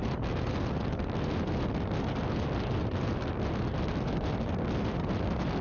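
Steady wind rushing over the microphone of a moving vehicle, with road noise beneath it.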